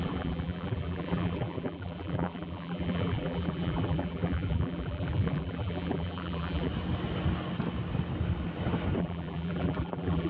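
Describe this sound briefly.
Motorcycle engine running steadily while riding, heard from the rider's seat, with wind buffeting the microphone.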